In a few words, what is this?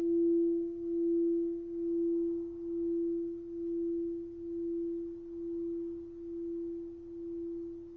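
singing bowl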